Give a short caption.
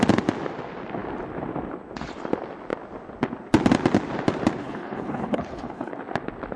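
Aerial fireworks exploding overhead.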